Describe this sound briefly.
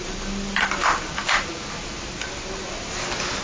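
A few sharp plastic clicks as the camcorder's clip-on memory card recording unit is handled and fitted onto a Sony HVR-Z7.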